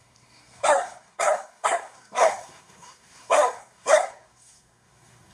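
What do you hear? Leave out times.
A Boston Terrier barking.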